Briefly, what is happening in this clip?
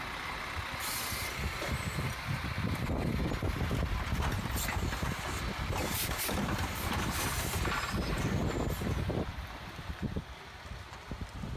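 Peterbilt automated side-loader garbage truck working a cart: the diesel engine and hydraulic arm run while the arm lifts, dumps and sets down a plastic wheeled trash cart, with several sharp bangs of the cart and arm.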